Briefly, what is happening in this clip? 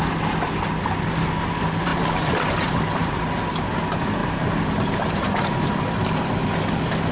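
Harbour tour boat's engine droning steadily.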